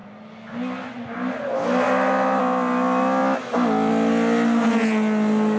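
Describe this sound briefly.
Ford Escort rally car engine at high revs, approaching and getting much louder.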